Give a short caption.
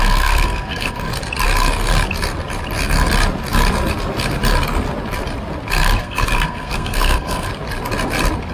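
Wind rushing over the microphone and the tyre rumble of a road bike descending at speed, with frequent clicks and rattles as it runs over rough, patched asphalt.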